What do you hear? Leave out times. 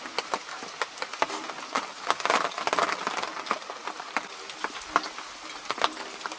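Steady rain falling in woodland, a hiss with many close drops pattering and dripping onto nearby surfaces.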